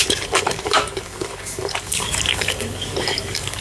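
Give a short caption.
Close-miked eating sounds: fufu with slimy ogbono and ewedu soup being chewed and swallowed. Irregular wet smacks and sticky mouth clicks run throughout.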